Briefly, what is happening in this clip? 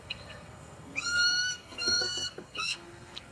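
Black swans calling.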